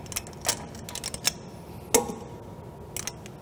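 Light metallic clicks and clinks as an axle nut is threaded onto the wheel hub's splined stub axle, with one louder ringing clink a bit past one and a half seconds in.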